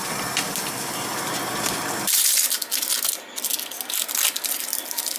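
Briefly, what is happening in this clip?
A saucepan of noodles on a gas burner, stirred with chopsticks, gives a low, even noise.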